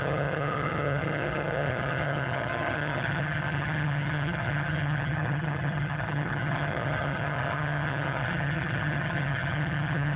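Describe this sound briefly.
2011 BMW E92 M3's 4.0-litre V8, heard onboard at racing speed, revving up in repeated rising sweeps and dropping back as the car shifts and slows for corners, over steady wind and tyre noise.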